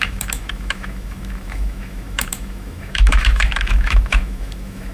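Typing on a computer keyboard: scattered keystroke clicks, then a quick run of keystrokes about three seconds in.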